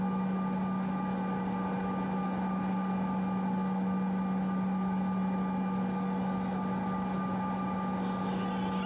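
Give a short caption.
Cabin noise inside a Bombardier CRJ-900LR on the ground.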